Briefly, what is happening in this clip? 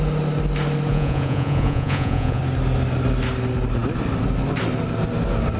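Yamaha FZ-09's 847 cc three-cylinder engine running steadily at cruising speed under wind rush on a helmet camera.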